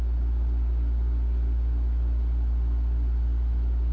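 A steady low hum with a ladder of evenly spaced overtones, unchanging throughout.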